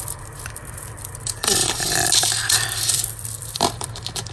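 A metal chain necklace with small charms being handled and untangled on a tabletop: rustling, scraping and light clinking, with a sharp click about two and a half seconds in and another a second later.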